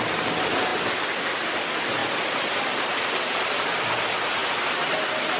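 Steady rushing noise of falling water, like a waterfall or stream, with no breaks or changes.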